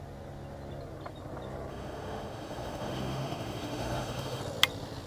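Motor scooter engine running steadily at a distance, growing louder and then fading. One sharp click about five seconds in.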